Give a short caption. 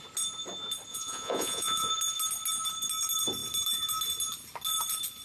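Goats moving out of their pen.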